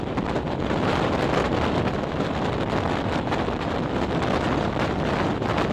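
Wind buffeting a microphone held out of a moving regional train's window, over the steady rumble of the train running on the rails.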